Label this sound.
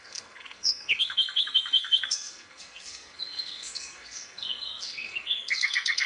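songbird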